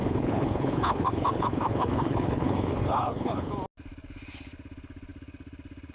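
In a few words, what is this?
ATV engine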